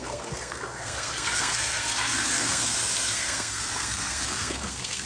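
Garden hose spray nozzle spraying water steadily onto a freshly plucked turkey carcass, rinsing it clean. The spray hisses evenly and eases a little about four and a half seconds in.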